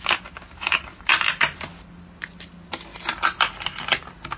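Gold eyelash packaging boxes being handled as lashes are set inside: a run of light taps and clicks with some rustling, busiest about one and a half seconds in and again past the middle.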